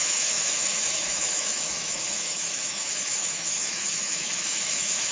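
Hot sugar syrup hitting semolina toasted in butter, boiling up in the pan with a loud, steady hissing sizzle.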